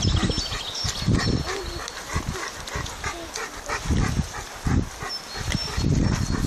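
Bernese Mountain Dog panting close by, in a quick run of short breaths, with irregular footsteps on a dirt track.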